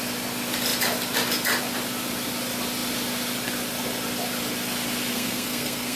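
A few short crinkles from a plastic fish-food pouch being handled, about half a second in, over a steady low hum.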